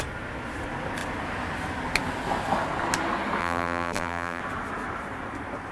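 A car passing by, its noise swelling over a few seconds and then fading, with sharp ticks about once a second.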